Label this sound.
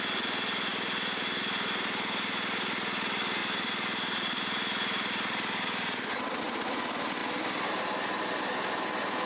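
lawn tractor engine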